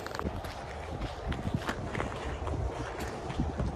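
Footsteps on a wet, slushy sidewalk of melting snow, an irregular run of soft steps, with wind rumbling on the microphone.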